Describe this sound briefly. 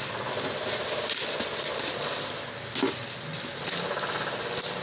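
Scissors snipping through packing tape and black plastic wrap on a parcel, with plastic crinkling and tape tearing in irregular bursts, over a faint steady hum.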